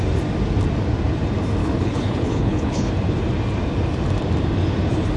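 Steady cabin noise of an Airbus A320 in flight on approach, heard from a window seat beside the engine: an even rumble of the jet engine and airflow, heaviest in the low end.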